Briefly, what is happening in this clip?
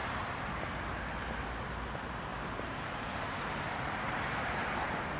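Steady road traffic noise from a busy multi-lane road, swelling as vehicles pass.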